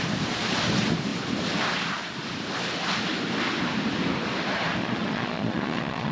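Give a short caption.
Wind buffeting the microphone over the steady rush of a Boeing 737 Business Jet's turbofan engines as the jet taxis along the runway.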